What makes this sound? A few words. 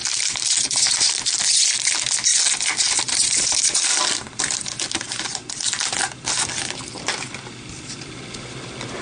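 card pack wrapper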